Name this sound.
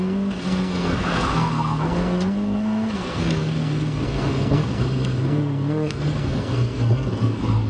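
car engine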